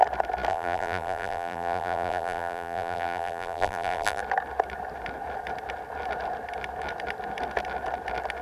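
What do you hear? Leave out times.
Mountain bike rolling over a rough dirt trail, picked up by a bike-mounted camera: a steady drone with a low rumble, broken by frequent clicks, knocks and rattles as the bike bumps over stones.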